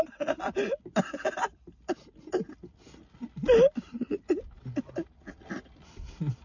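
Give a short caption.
Men laughing and chuckling in short bursts.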